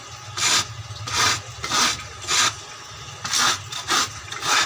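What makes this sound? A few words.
hand saw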